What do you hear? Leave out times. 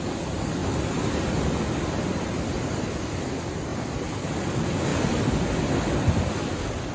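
Small waves of a calm sea washing against shoreline rocks.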